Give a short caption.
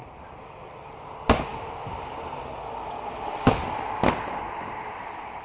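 Aerial fireworks shells bursting.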